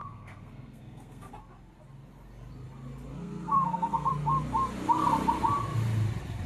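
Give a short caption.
Zebra doves (perkutut) cooing back and forth. About eight phrases of quick staccato coos come one after another with short gaps.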